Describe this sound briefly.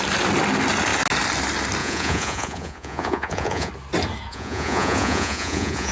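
Lumps of charcoal biochar pouring out of a tipped wheelbarrow onto a canvas cloth.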